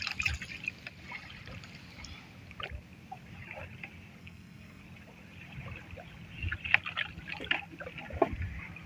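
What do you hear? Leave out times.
A wet gillnet being hauled hand over hand into a wooden boat: water trickling and dripping off the net, with scattered clicks and knocks against the hull.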